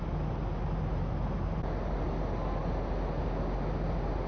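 Large car ferry's engines and propellers working as the ship pulls away from the berth: a steady low rumble and hum under a wash of noise.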